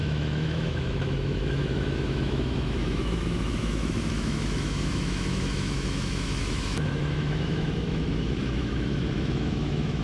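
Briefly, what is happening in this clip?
Motorcycle engine heard from the rider's seat, its pitch climbing and dropping back again and again as it accelerates and eases off, over steady wind and road noise.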